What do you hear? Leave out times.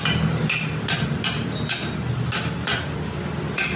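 Hammers striking a hand-held steel punch and chisel against a truck's steel rear axle housing.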